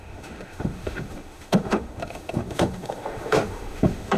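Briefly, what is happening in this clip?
Electric trolling motor being handled at the boat's bow.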